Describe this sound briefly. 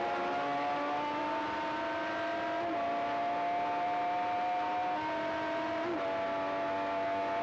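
Matra V12 Formula 1 engine at full throttle, heard onboard the Ligier.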